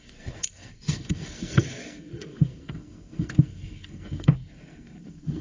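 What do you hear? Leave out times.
Dense, irregular clicking, knocking and rattling of a hand working inside the Mini Cooper's plastic boot trim opening, loosening the tail light's fastening.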